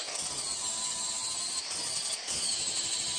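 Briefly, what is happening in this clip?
Angle grinder running against welded steel sprockets and chain, its whine wavering as it bears on the metal, in two spells.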